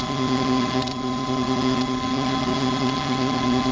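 Cessna 152's four-cylinder Lycoming O-235 engine idling as the aircraft taxis, heard from inside the cockpit as a steady, even drone with a strong hum.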